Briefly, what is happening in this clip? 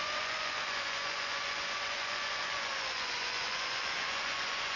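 Micro FPV quadcopter's HGLRC 1104 7500kv motors spinning 3-inch Gemfan 3018 props on a 2S pack, heard from on board: a steady high motor whine whose pitch rises and dips a little with the throttle, over a constant hiss.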